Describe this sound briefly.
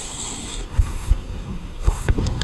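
Scuba diver breathing through an open-circuit regulator underwater.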